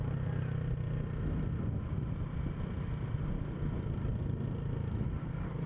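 Honda CG Titan 150 motorcycle's single-cylinder four-stroke engine running steadily while riding, with wind and road noise.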